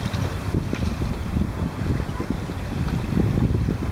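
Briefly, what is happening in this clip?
Steady low hum of a boat's motor over rushing water and wind on the microphone.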